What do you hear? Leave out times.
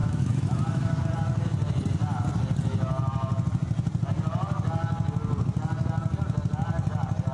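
A motorcycle engine idling steadily close by, under the voices of a crowd calling and talking in the street.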